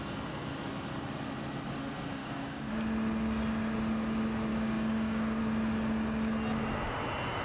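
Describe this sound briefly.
Aircraft engine running steadily.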